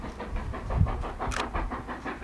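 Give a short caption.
Harz narrow-gauge steam locomotive working toward the listener, its rapid rhythmic exhaust chuffs growing steadily louder as it draws nearer, with a few low rumbles.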